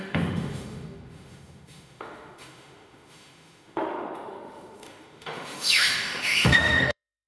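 Several separate knocks and thuds echoing in a bare, empty room, each dying away. Near the end comes a louder rushing, scraping noise with a brief high tone, which cuts off suddenly.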